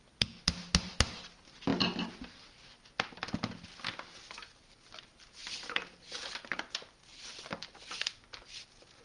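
Four quick, sharp taps about half a second in as a caning peg is driven into the woven fibre-rush seat to open up the closed centre hole, then rustling and scraping as a moist fibre-rush strand is threaded through the hole and pulled.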